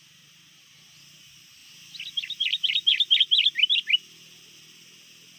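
Sooty-headed bulbul calling: a quick run of about a dozen short, falling notes lasting about two seconds, starting about one and a half seconds in.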